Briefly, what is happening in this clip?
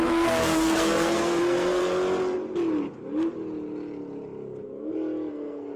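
C8 Corvette V8 through long-tube headers, high-flow cats and a catback exhaust, at wide open throttle: revs climb with quick upshifts, heard from inside the car with the windows down.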